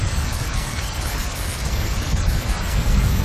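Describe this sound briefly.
Steady heavy rain hissing down, with several deep rumbles swelling underneath.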